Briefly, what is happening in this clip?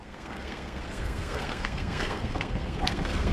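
Small river waves lapping and splashing against a rocky bank.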